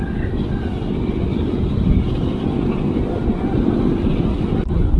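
Wind buffeting the microphone: a steady low rumble that flutters unevenly.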